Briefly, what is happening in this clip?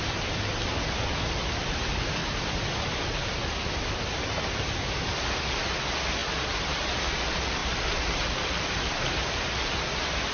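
Steady heavy rain.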